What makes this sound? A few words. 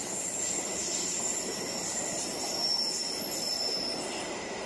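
train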